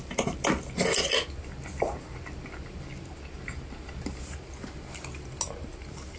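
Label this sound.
cutlery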